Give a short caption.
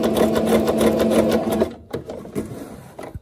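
Singer Starlet electric sewing machine stitching a wide zigzag: a steady motor hum with rapid, even needle strokes.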